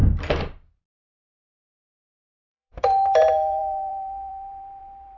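Doorbell chime: two ringing notes, a higher then a lower "ding-dong", that fade away slowly over a couple of seconds, heard about three seconds in. A short burst of noise comes just after the start.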